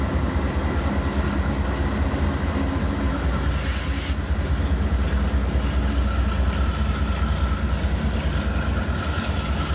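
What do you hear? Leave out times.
CSX freight train passing close by: the wide-cab diesel locomotives' engines drone low and steady, and the wheels rumble and clack on the rails as the cars follow.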